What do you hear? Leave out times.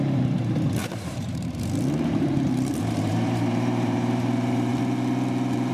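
Rolls-Royce Meteor 27-litre V12 petrol engine running on an open test stand.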